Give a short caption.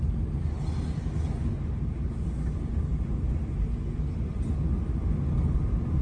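Car driving along a paved road, heard from inside the cabin: a steady low rumble of engine and tyres.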